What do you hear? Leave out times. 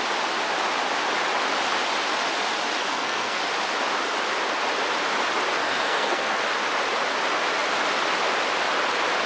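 A mountain stream rushing over rocks: a steady, unbroken rush of white water.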